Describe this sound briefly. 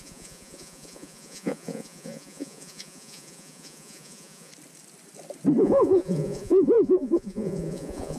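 Water splashing and gurgling around a diver's waterproof action camera.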